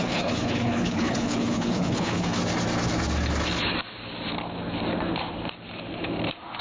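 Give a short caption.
Sandpaper being rubbed by hand over a wooden chair frame: quick, repeated back-and-forth scratching strokes, in several short stretches.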